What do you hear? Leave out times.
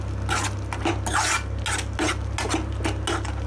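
A steel spoon stirring and scraping thick masala paste around a non-stick frying pan, with irregular clinks of the spoon against the pan.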